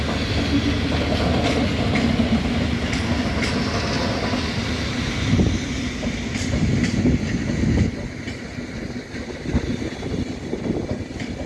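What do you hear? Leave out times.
PKP Intercity passenger coaches rolling slowly past.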